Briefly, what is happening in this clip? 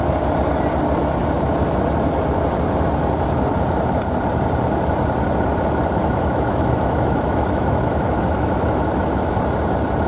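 A heavy engine idling steadily.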